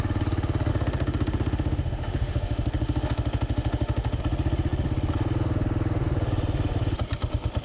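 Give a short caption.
Kawasaki KLR 650's single-cylinder four-stroke engine running at low speed on a rough dirt track, the throttle easing off and opening again a few times.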